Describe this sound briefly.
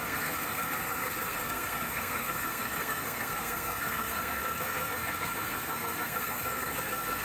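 Yongwon SP300 cone crusher running at 1050 rpm, crushing a full feed of gravel: a loud, steady machinery din with a constant high hum running through it.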